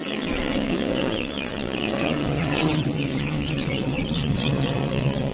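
Many caged birds and chicks chirping rapidly over one another, in dozens of short calls, over a steady low rumble.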